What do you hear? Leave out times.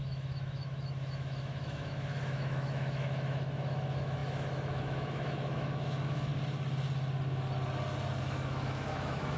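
WDP-4D diesel locomotive's EMD 16-710 two-stroke V16 engine working hard as it accelerates the train.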